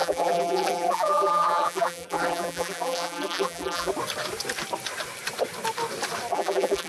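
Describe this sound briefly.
Pot-bellied pig chewing and crunching dry food pellets off straw, a stream of crisp crunches and clicks.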